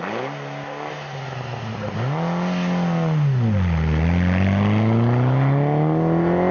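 Small hatchback rally car's engine revving hard through a hairpin. The revs climb and hold, drop briefly, rise and fall again, then climb steadily about four seconds in as the car accelerates away.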